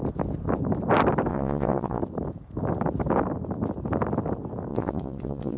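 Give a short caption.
Loud rumbling noise that swells and dips unevenly.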